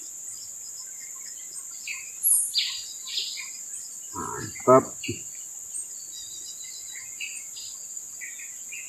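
Steady high-pitched insect drone with scattered short bird chirps.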